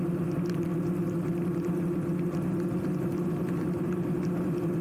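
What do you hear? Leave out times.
Small motorcycle engine running under way.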